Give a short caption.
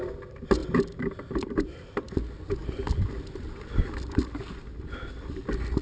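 Mountain bike riding down a rough dirt trail: continuous rattling and clattering of the bike over the bumpy ground.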